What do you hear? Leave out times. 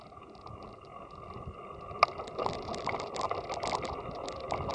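Bicycle being ridden along a paved bike path.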